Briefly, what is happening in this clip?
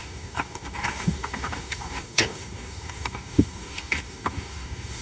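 Scattered light clicks and taps of 36-day-old rough collie puppies moving about and playing on a wire mesh floor panel and against a curved play tube, with a few louder knocks.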